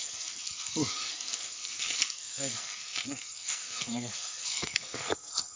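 A man's short breathy grunts and exclamations as he scrambles up a steep slope, over a steady high-pitched insect drone from the surrounding forest.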